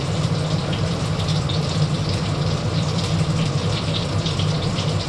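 Chicken frying in hot oil, a steady crackling sizzle, over the steady low hum of a kitchen range hood fan.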